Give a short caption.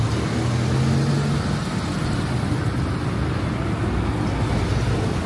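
Street traffic: a car engine running close by, over a steady hum of road noise.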